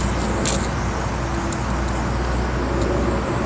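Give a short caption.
Aerosol spray-paint can (Molotow CoversAll light orange) hissing in long, steady sprays as a wall area is filled in.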